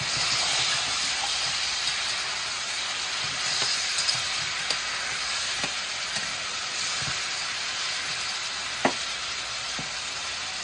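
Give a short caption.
Turkey neck pieces sizzling steadily as they sear in hot oil in an aluminium pan, with occasional sharp clicks and scrapes of a metal spatula as the meat is turned.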